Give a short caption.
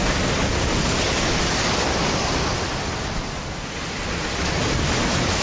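Sea waves washing in.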